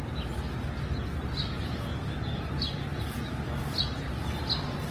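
Outdoor waterfront ambience: a steady low rumble with a handful of short, high bird chirps spread about a second apart.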